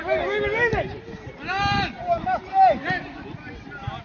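Voices calling out across a youth football pitch, from players and sideline spectators, with one loud drawn-out shout about two seconds in and a single sharp knock about a second in.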